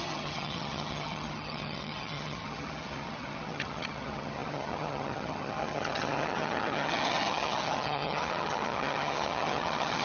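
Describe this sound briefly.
Street traffic on a wet, slushy road: cars passing with tyre hiss over a steady traffic hum, rising and falling in several swells.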